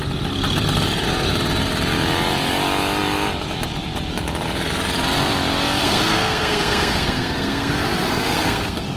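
Jawa 354 motorcycle with sidecar, its two-stroke twin engine revving up and easing off again and again as the rider works the throttle through tight, slow turns.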